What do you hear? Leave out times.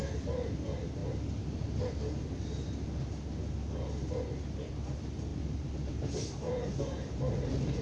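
ES2G Lastochka electric train heard from inside the carriage while running at speed between stations: a steady low rumble of the running gear on the track.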